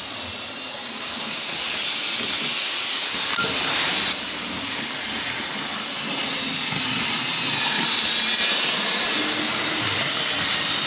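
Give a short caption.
Model DD51 diesel locomotive running on model railway track.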